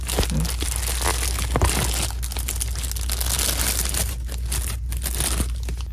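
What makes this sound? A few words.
plastic packaging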